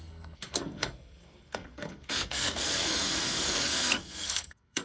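Hand-operated multi-tab glue-pull dent puller being worked against a truck's body panel: a few sharp mechanical clicks, then about two seconds of loud, harsh mechanical noise that cuts off suddenly about four seconds in.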